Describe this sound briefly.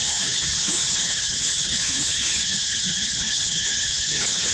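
Steady, high-pitched drone of an insect chorus.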